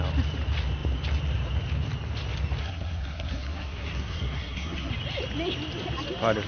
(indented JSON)
{
  "title": "walking with GPS positioning device, Aporee workshop",
  "date": "2010-02-01 13:12:00",
  "description": "radio aporee sound tracks workshop GPS positioning walk part 3",
  "latitude": "52.52",
  "longitude": "13.41",
  "altitude": "39",
  "timezone": "Europe/Tallinn"
}